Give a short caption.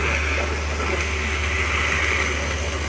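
Scorpio SCR35PL label finisher running after being switched on.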